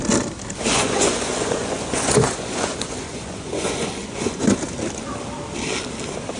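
Close handling noise: rustling and scraping, with two sharp knocks, the first about two seconds in and the second a couple of seconds later.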